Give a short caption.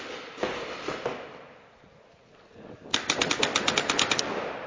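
Paintball markers firing in quick semi-automatic strings, each shot a sharp pop with an echo.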